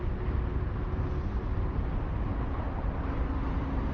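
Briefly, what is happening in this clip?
A VL80T electric locomotive approaching with a freight train over a steady low rumble.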